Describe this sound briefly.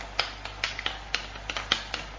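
Knife blade scraping and tapping crushed garlic out of a metal garlic press over a stainless steel frying pan: a long run of sharp metal clicks and clinks, with a few louder knocks.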